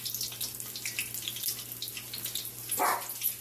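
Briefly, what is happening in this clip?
Saltfish fritters frying in hot oil: a steady crackling sizzle.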